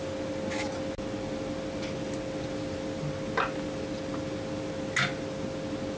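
A few small clicks and taps of a through-hole component's leads being handled and pushed into a printed circuit board, the loudest near the end, over a steady faint hum.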